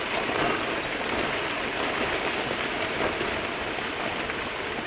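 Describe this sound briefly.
Rockfall avalanching down a volcanic lava dome's flank: a continuous rushing clatter of tumbling blocks and sliding debris that slowly fades.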